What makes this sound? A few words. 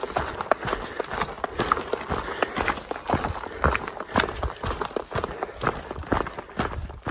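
footsteps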